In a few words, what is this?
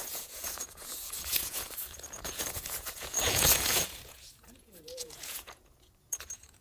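zipper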